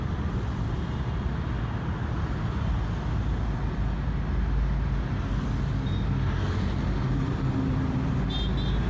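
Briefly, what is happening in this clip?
Busy road traffic with a steady low rumble of buses and motorcycles passing, and several short horn toots scattered through it.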